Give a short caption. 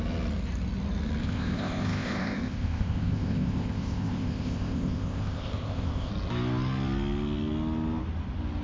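Side-by-side UTV engine running while under way, its pitch rising and falling with the throttle.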